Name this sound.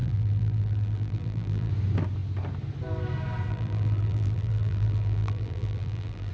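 ball launcher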